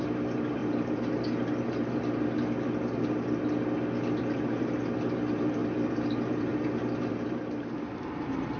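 Aquarium air stone bubbling steadily in the fry tank, a continuous watery fizz and patter of bubbles at the surface, with a low steady hum underneath.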